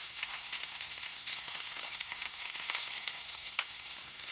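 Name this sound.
frying bacon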